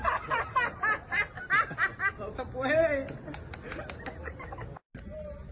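A woman laughing and exclaiming in quick, rapid bursts, with other voices around her. The sound cuts out abruptly for an instant about four and a half seconds in.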